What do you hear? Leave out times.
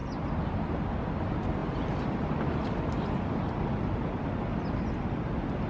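Steady outdoor city ambience.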